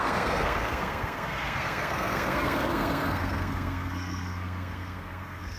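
A car passing on the adjacent road, its tyre and engine noise loudest at the start and fading away. Short insect chirps come in near the end.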